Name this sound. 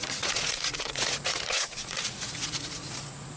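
paper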